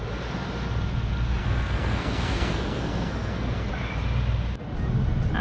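Wind buffeting the microphone over surf washing onto a beach, the surf swelling louder about halfway through. It cuts off suddenly near the end.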